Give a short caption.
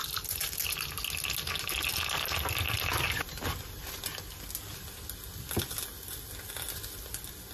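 Plastic cling film rustling and crinkling as it is handled and wrapped around a sandwich, with scattered light clicks and taps.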